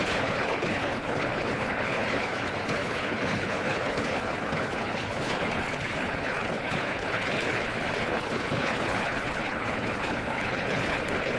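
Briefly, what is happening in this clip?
Steam locomotive running, a dense, continuous rumble and rush of exhaust and running gear with no separate beats to be picked out.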